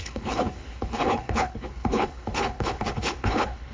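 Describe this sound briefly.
A pen writing on paper: runs of quick scratching strokes, broken by a few short pauses.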